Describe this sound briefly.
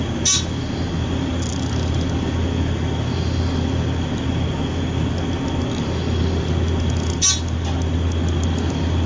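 Dover hydraulic elevator car descending, with a steady low hum through the ride and a few faint clicks.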